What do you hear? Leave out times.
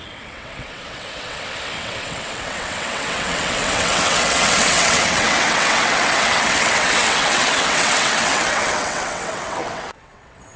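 Great Western Railway Class 387 electric multiple unit approaching and running past.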